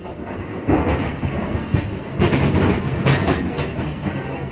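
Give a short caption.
Sounder commuter train rolling along, heard from inside the passenger coach.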